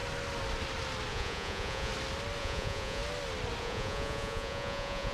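Mini FPV racing quadcopter's brushless motors and propellers whining in flight, heard from its onboard camera: a steady buzz of two close tones whose pitch wavers up and down with the throttle, over rushing wind on the microphone.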